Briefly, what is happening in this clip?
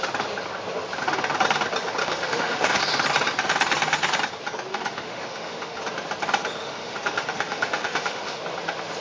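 Inside a Volvo Olympian double-decker bus on the move: the engine runs under a loud, fast rattling of the body panels and windows.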